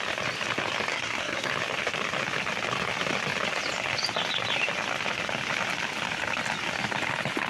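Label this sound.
rain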